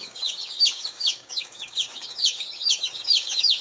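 A large brood of two-day-old chicks peeping together in a brooder: a constant, overlapping chorus of short, high, downward-sliding peeps.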